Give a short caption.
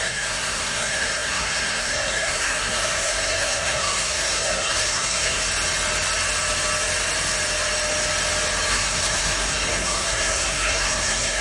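Union Pacific Big Boy No. 4014, a 4-8-8-4 articulated steam locomotive, rolling slowly past at close range with a steady hiss of steam and no distinct exhaust beat.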